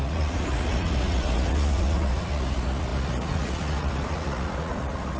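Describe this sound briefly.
Road traffic.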